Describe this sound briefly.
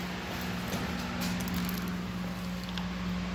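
Steady hum and hiss of running grow-room fans, with a low steady tone throughout.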